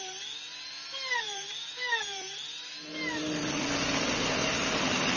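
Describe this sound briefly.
High-speed mini rotary grinder (die grinder) running in a homemade mini drill press, drilling holes in wood.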